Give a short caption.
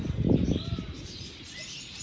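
Birds calling in an aviary.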